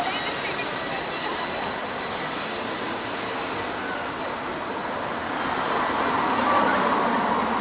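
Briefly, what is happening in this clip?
Busy outdoor ambience: indistinct voices and chatter over a steady rushing background noise.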